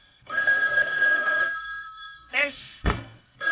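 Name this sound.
telephone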